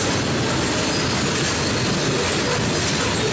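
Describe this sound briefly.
Freight train's flatcars loaded with steel coils rolling past, their steel wheels running on the rails in a loud, steady rumble.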